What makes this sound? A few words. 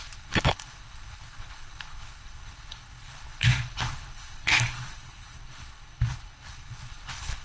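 trading cards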